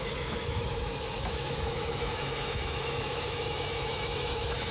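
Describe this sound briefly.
Romney, Hythe & Dymchurch Railway 15-inch gauge train running, with a steady rumble, hiss and a held tone.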